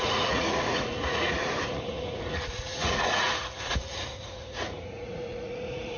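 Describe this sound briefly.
Shop vacuum running with a steady motor whine, its hose nozzle sucking loose rust and debris out of a rusted cylinder bore of a Ford 289 V8. The rush of air rises and falls as the nozzle is moved around the bore, with scattered small knocks and scrapes of the nozzle and rust chips.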